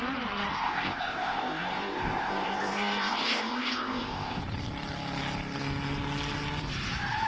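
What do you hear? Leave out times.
LS V8-swapped Mazda RX-7 drifting: the engine revs rise and fall over and over with the throttle, over the hiss of the rear tyres sliding and smoking.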